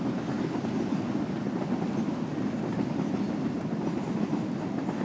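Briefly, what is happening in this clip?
Freight train of tank wagons rolling past on the track, its wheels on the rails making a steady, even rumble.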